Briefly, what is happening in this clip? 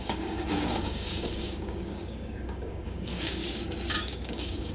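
Dry split yellow lentils (dal) being scooped with a steel tumbler and poured into a steel pot: the grains rattle against the metal in two short pours, with a few sharp clinks of steel.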